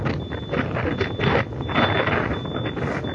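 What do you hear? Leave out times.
Wind buffeting the microphone of a moving motorcycle over road and engine noise.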